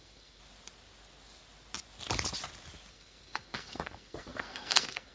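Plastic snack packet rustling and crinkling as it is handled, a string of irregular crackles starting about one and a half seconds in.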